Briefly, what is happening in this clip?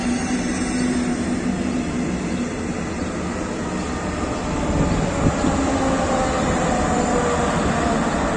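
Electric passenger train, a CFL double-deck set with its Class 3000 locomotive, rolling past.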